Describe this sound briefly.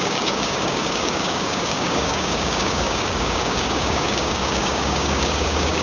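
Pot of soup boiling on a stove: a steady hiss with fine crackling of bubbles breaking.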